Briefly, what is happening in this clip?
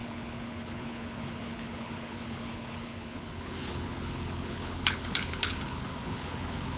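Engine of a concrete curbing machine running steadily and loud.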